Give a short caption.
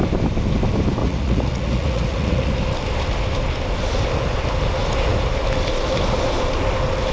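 Steady rush of wind buffeting the microphone while riding, with a constant hum from the moving bike.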